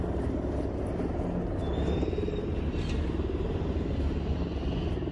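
Helicopter overhead, a steady low rotor rumble that does not let up.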